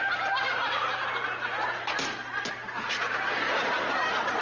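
Studio audience laughing, with two sharp smacks of boxing gloves landing about two seconds in, half a second apart.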